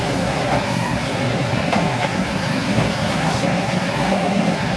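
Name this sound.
excavator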